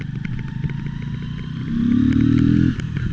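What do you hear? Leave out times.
Mutt Akita motorcycle's single-cylinder engine running at low city speed.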